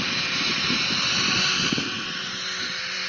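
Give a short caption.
Align T-Rex 500 electric RC helicopter's motor and rotor whining steadily in flight over a low gusty rumble.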